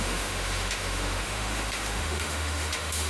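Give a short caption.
Thin slices of beef sizzling in a hot frying pan while wooden chopsticks stir them, tapping and clicking against the pan at irregular intervals.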